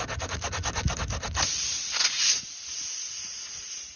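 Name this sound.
tire reamer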